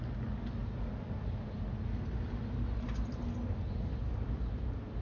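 Steady low vehicle rumble with a faint hum. About two and a half seconds in there is a brief jingling rattle, as of loose metal or glass bits, and the sound cuts out for a moment near the end.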